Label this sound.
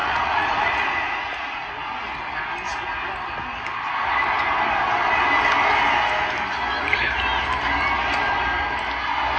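crowd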